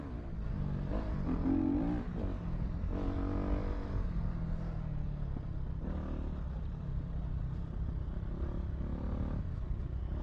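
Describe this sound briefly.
Dirt bike engine revving up and down as it is ridden over a rutted trail, heard from on the bike, with short knocks and rattles from the bumps.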